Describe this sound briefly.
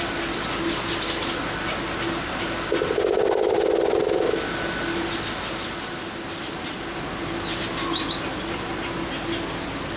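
Early-morning meadow wildlife: repeated high-pitched chirps and trills, loudest in three short bursts.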